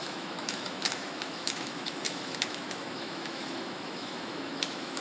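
Plastic sugar packet crinkling as it is handled, a scattered series of short sharp crackles over a steady background hiss.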